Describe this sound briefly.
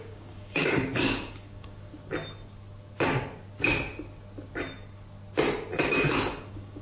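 A 27 mm steel spanner clinking against the pull stroke setter as it is refitted and turned stroke by stroke, winding the head piston back.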